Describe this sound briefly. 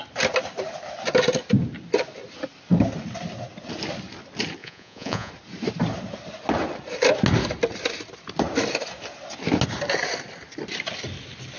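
Irregular knocks and metallic clinks of tools striking and breaking rock, some sharp strikes ringing briefly.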